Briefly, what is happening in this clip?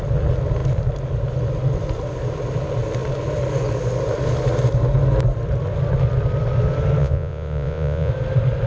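Onewheel electric board rolling over concrete pavement: a steady, heavy rumble from its fat tyre on the rough surface, with the hub motor's whine rising and falling as the speed changes.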